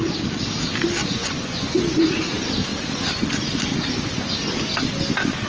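Limes being cut on a boti blade: a scatter of short clicks and knocks as the blade goes through and the halves are set on a steel plate. Faint animal calls sound in the background.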